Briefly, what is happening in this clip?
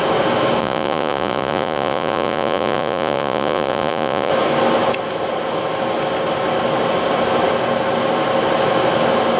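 Bullard CNC vertical turret lathe running, its table and 56-inch four-jaw chuck turning, making a steady mechanical hum with a few held whining tones.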